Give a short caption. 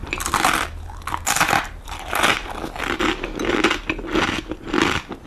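Close-miked crunching and chewing of a crisp cheese cracker made with kakinotane rice crackers, rapid crunchy chews all through.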